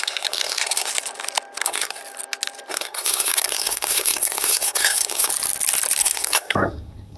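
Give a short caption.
Action figure's clear plastic blister pack being handled and pried open, with scattered sharp clicks and crackles.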